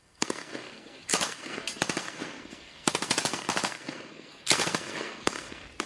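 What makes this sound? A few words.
machine gun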